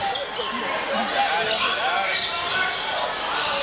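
Basketball being dribbled on a hardwood gym floor, amid a steady hum of spectator chatter echoing in a large gym.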